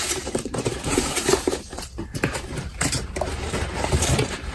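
Hands rummaging through foam packing peanuts in a cardboard box: faint, irregular rustling with scattered light knocks as the peanuts are pushed aside and shifted against the cardboard.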